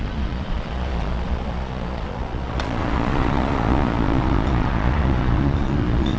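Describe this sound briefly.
City street traffic heard from a moving bicycle: cars and motor scooters running past, with a steady low rumble of wind on the microphone.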